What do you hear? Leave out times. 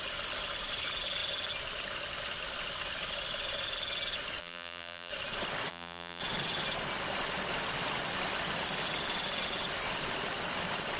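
Night-singing crickets: high pulsing trills that come and go in long spells.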